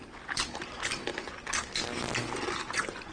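Close-up crunching and chewing of crispy bagnet (deep-fried pork belly), a series of irregular sharp crackles as the crackling skin is bitten through. The crunch shows the skin has stayed crispy even though the food arrived a while earlier.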